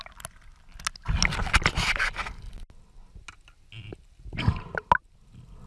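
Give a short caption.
Underwater sound of a spearfishing dive: scattered clicks and knocks of the gear.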